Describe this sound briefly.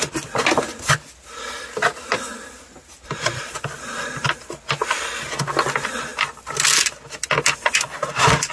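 Hand ratchet on a long socket extension tightening a bolt through a plastic battery tray, clicking irregularly in short spells with a gritty, crunchy scrape, which the owner puts down to dirt left in the threads.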